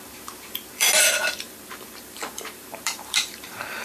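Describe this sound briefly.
A spoon clinking and scraping against a glass bowl and an earthenware pot in irregular strokes, mixed with chewing of oyster rice soup.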